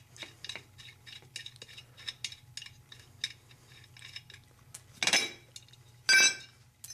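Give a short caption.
Small metal clicks and clinks as castle nuts are spun off steel ATV ball-joint studs by hand.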